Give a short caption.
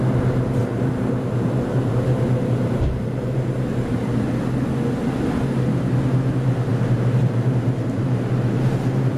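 Walk-in cooler's refrigeration unit running with a steady low drone.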